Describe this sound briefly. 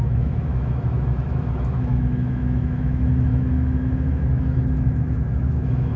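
Steady low rumble of a moving vehicle.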